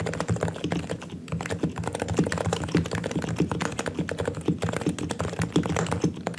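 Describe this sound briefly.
Typing on a Realforce 2 PFU Limited Edition TKL keyboard with 45 g Topre electrostatic capacitive switches.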